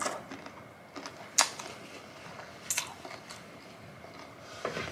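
Eating noises from a meal of jumbo prawns: a handful of sharp, separate clicks and crackles, spread a second or more apart, against a quiet background.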